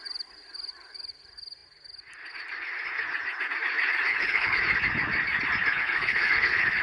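A cricket chirps in short, regular high pulses, then about two seconds in a loud, dense chorus of water frogs croaking and cackling takes over abruptly.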